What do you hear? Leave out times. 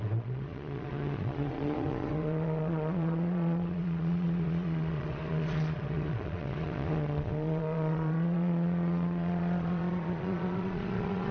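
Mazda MX-5 four-cylinder engine on individual throttle bodies, heard from inside the cabin while driving.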